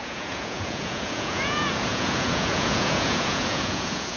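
Surf: a wave breaks and its wash rushes up the sand, swelling to a peak about three seconds in and then easing. A brief high-pitched cry comes about halfway through, and a held high-pitched squeal starts right at the end.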